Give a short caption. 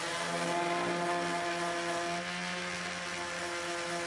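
Electric orbital sander running steadily against a wooden door panel, a steady motor hum over the hiss of sanding.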